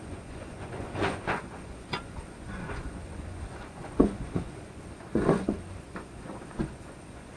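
Irregular scuffs, scrapes and knocks of a person crawling over dirt and debris in a crawl space under a house. The sharpest knocks come about four seconds in and again about a second later.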